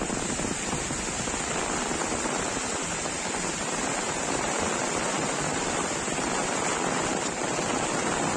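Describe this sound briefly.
Heavy monsoon rain pouring steadily, a dense, even hiss of rain falling on leaves and wet ground.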